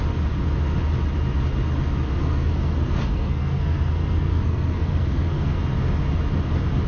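Steady low rumble of airflow and engines heard on the flight deck of an Airbus A321 in flight, with a faint brief tick about two and a half seconds in.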